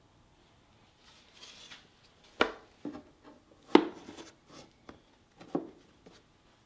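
Handling sounds: some light rustling, then a series of sharp knocks and taps as objects are picked up and set down, the loudest about three and a half seconds in.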